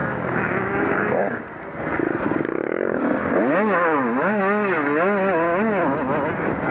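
Honda CR125 two-stroke single-cylinder motocross engine being ridden hard, its pitch swinging up and down quickly as the throttle is worked. Just before one and a half seconds in it drops off briefly, then a loud clatter comes, followed by a run of fast rises and falls in revs.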